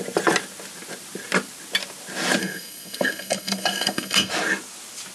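Scattered clicks and knocks of hands handling test leads, cables and a multimeter on a workbench while a small LED floodlight is connected and powered up, with one sharp loud click about four seconds in.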